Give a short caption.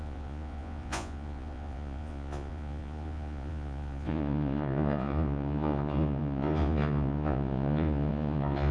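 Window air conditioner running with a steady hum and a few light clicks.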